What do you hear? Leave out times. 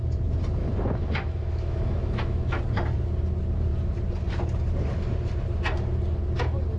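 The party fishing boat's engine running steadily, a low rumble with a constant hum over it. Scattered sharp clicks and knocks come through now and then.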